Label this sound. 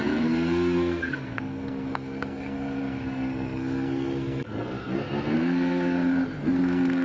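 motorcycle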